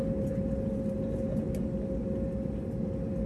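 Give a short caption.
Steady cabin noise of an Airbus A320neo waiting near the gate with its Pratt & Whitney geared turbofan engines at idle: a low rumble with a steady mid-pitched hum, and a few faint clicks.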